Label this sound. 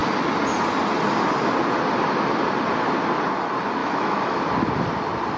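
train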